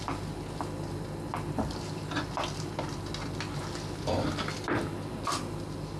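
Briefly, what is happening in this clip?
Hands rubbing and pressing spice mix into the skin of a raw whole duck on a wooden cutting board. Soft squishing and scattered light taps run through it, with a few sharper knocks.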